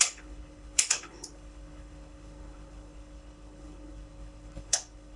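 Relays in a Crown CTS8200 power amplifier clicking as it tries to power up: a few sharp clicks in the first second and a half, then another near the end, over a faint steady hum. The owner hears a big clunky relay with higher clicking and puts the amplifier's fault down to a relay.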